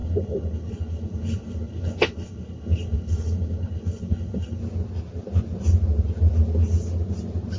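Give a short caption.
Stylus nib scratching and tapping on the screen of a Huion Kamvas Pro 19 pen display in quick, short, irregular strokes, over a low steady hum.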